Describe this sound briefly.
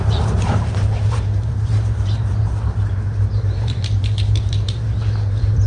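Jindo dogs playing and moving about on dry grass: scattered rustles and light footfalls over a steady low hum.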